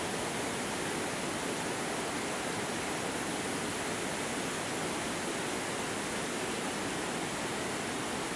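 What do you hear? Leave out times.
Steady rushing of a fast-flowing creek at a dam.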